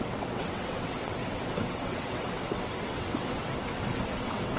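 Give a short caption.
A steady hiss of water.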